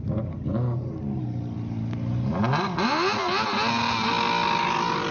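Sport motorcycle engine idling, then revved in a string of quick rising and falling blips from about two and a half seconds in. It is held high for a moment, then drops back with a last blip near the end.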